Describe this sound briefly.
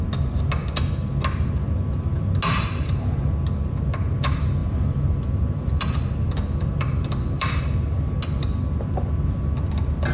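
Irregular metallic clicks and ticks of hex keys turning and seating the mounting bolts of a hydraulic disc brake caliper.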